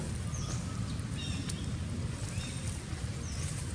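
Short high-pitched animal chirps, some swooping, about once a second over a steady low outdoor rumble.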